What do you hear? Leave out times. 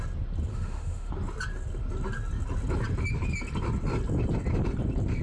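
Bucket truck's engine running with a steady low rumble.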